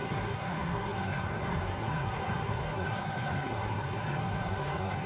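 John Deere 8270R tractor's six-cylinder diesel engine running steadily under load, pulling a mole plough through the soil at a slow working pace.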